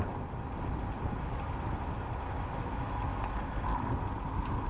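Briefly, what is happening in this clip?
Steady road noise heard from a bicycle riding along a busy city street: a constant rumble of tyres and passing traffic, with a few sharp clicks or rattles scattered through.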